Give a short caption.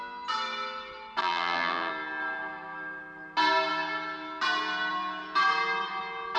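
Church tower bells ringing a peal.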